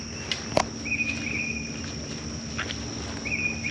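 Footsteps on a leaf-littered woodland trail, over a steady high insect trill. A short wavering high call sounds twice, about a second in and again near the end.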